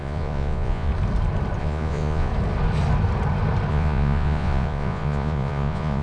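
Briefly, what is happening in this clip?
Wind buffeting the microphone of a handlebar-mounted camera on a moving road bicycle: a steady low rumble with road and tyre noise.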